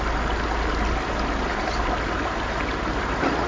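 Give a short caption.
River water flowing with a steady rush, with a few faint clicks now and then.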